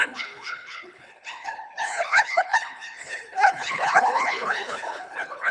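A group of adults laughing hard together in repeated bursts, dying down briefly about a second in and building up again.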